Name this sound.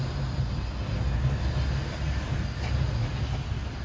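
machinery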